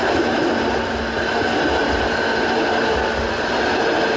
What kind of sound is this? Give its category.
Soundscapes > Urban